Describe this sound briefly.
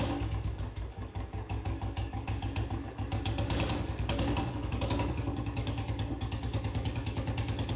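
Royal Enfield Bullet's single-cylinder four-stroke engine: a few knocks.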